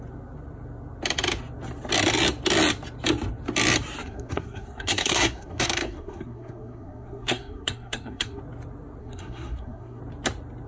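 Fellow Opus coffee grinder's grind-size adjustment ring being turned by hand, its detents clicking: a fast run of ratcheting clicks about a second in, lasting several seconds, then a few single clicks as the ring is stepped back to a setting.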